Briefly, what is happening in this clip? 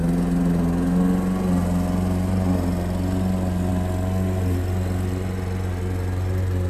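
Walk-behind gasoline lawn mower engine running steadily under load as it is pushed across grass.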